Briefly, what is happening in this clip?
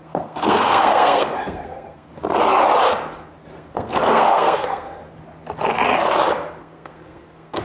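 A flat float scraping in long strokes over Kerdi membrane, pressing it into wet thinset.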